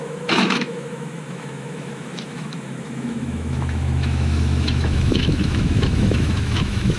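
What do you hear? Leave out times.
Clicks, knocks and a short scrape from a truck camper's manual roll-out awning hardware as it is unlatched and pulled out.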